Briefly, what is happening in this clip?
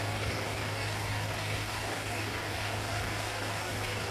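Hyundai Starex van's engine idling steadily, heard from underneath the vehicle, with a constant low hum.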